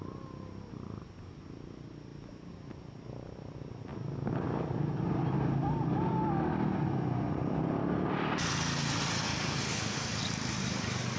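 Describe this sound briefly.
Small motor scooter passing close.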